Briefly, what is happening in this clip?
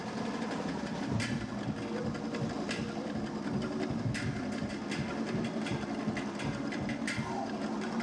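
Festival drum-and-percussion ensemble playing a fast, driving rhythm.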